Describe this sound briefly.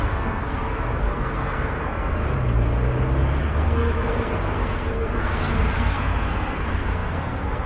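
City street traffic: a steady background of road noise.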